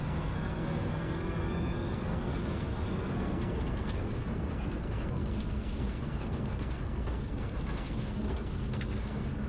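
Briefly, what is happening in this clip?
Rally car engine at high revs, heard from inside the cabin on a gravel stage, with a constant rush of tyre and road noise.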